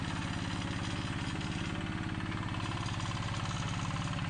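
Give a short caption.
Yanmar two-wheel hand tractor's single-cylinder diesel engine running steadily under load while plowing a flooded rice paddy.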